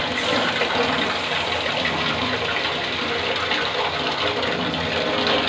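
A thin stream of water pouring steadily onto a small homemade water turbine, splashing off its spinning rotor in an even rush.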